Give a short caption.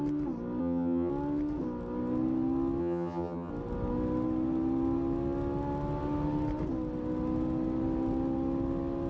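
Ferrari 458 Italia's 4.5-litre V8 at full throttle from a standstill.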